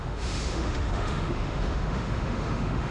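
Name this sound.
truck door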